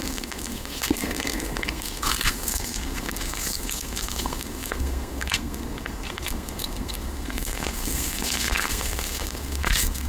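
Close-miked ASMR hand sounds: palms and fingers rubbing and pressing together, giving scattered crisp, crackling clicks, with one sharper click near the end.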